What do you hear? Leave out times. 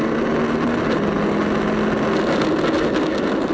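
Mitjet race car engine heard from inside the cockpit at speed on track, its note climbing through the gears with drops at each shift and falling away when slowing for corners, over a steady rush of wind and road noise. The sound comes in just after the opening.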